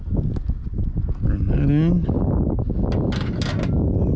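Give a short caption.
Close handling noise: rubbing and rustling with many small clicks as hands fit a bolt, washers and a nut into a hole in a truck panel.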